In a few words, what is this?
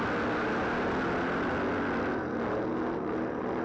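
motorcycle engine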